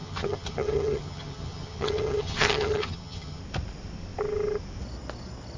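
Phone call tone heard through a mobile handset: five short beeps at one low pitch, two of them a quick pair near the middle, the line ringing out on an outgoing call. A brief rustle sounds over the pair of beeps.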